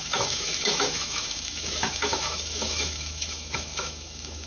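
Wooden spoon stirring soaked rice and garlic frying in oil in a stainless steel saucepan: a steady sizzle with the spoon scraping and clicking against the pot at irregular moments, over a low steady hum.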